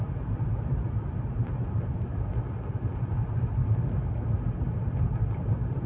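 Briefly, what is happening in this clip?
A car driving, heard from inside the cabin: a steady low rumble of engine and road noise.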